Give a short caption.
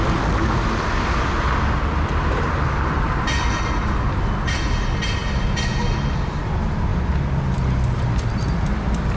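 City street traffic heard from a moving bicycle: a steady wash of road noise and passing vehicles.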